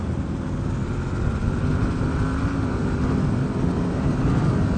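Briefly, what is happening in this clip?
Yamaha Ténéré adventure motorcycle riding along a gravel road, its engine running steadily under a low rumble of wind and road noise. It grows gradually louder and a little higher in pitch as the bike gathers speed.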